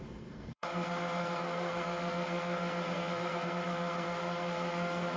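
Steady, even-pitched mechanical hum of a car running while parked, heard from inside the cabin; it starts abruptly about a second in.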